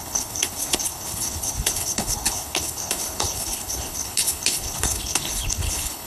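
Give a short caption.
A dozen or so sharp, irregularly spaced knocks, like chopping strokes.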